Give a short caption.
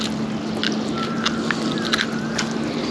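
Steady low hum of a small electric motor on a boat, unchanging throughout, with a few soft clicks from handling.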